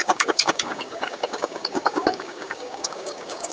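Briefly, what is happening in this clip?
Close-miked wet eating sounds of a man eating rice and curry with his hand: steady chewing, lip smacks and finger licking.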